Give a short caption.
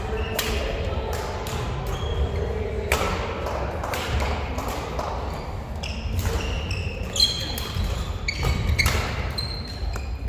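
Badminton rally: rackets repeatedly striking the shuttlecock, with sharp short squeaks of shoes on the wooden court floor between the hits.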